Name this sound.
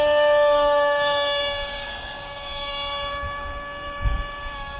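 RC plane motor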